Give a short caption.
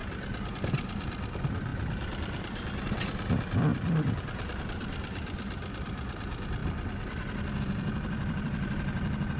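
Small outboard motor on an inflatable dinghy running steadily, with water noise underneath. A few sharp knocks come from the boat.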